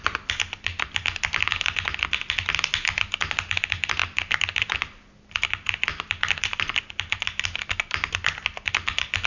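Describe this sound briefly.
Steady fast typing on a Gentleman 65 mechanical keyboard with a bocote wood top, polycarbonate bottom, POM plate, White Cow switches and GMK Botanical keycaps: a dense run of key clacks, broken by a few brief pauses.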